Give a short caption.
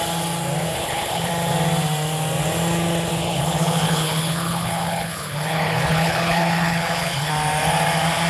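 Small petrol engines of motorised tea-plucking machines running as they shear the tops of tea bushes.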